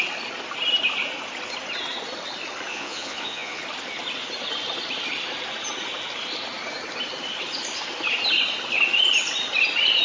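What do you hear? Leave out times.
Birds chirping in busy flurries of short, high calls that come and go, over a steady rush like running water.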